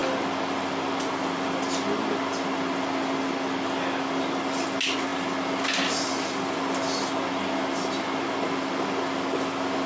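Steady mechanical hum with a constant low tone, and a few short clicks, the sharpest about four and a half seconds in.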